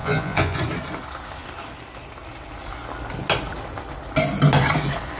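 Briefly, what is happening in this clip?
Eggs frying in olive oil in a stainless-steel pan, sizzling steadily, while a slotted spatula scrapes and knocks against the pan in scattered clusters as the eggs are turned over.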